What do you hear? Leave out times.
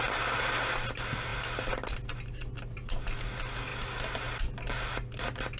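Band selector slide switch of a Panasonic RF-2400 portable radio being worked back and forth after a spray of contact cleaner, giving sharp clicks. Between the clicks, stretches of radio static hiss from the speaker start and stop abruptly as the switch makes and breaks contact.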